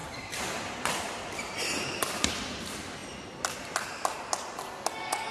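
Light, sharp taps of a badminton racket on a shuttlecock. There are a few scattered hits at first, then from about halfway an even run of quick taps, about three or four a second, over the steady noise of a sports hall.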